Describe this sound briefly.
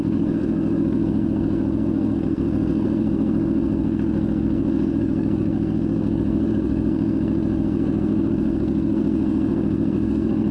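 Aprilia Tuono V4 motorcycle engine idling steadily in neutral through a Racefit aftermarket exhaust, recorded from a microphone on the bike.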